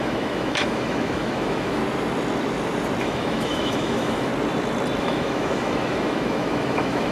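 A steady mechanical drone, with one sharp click about half a second in.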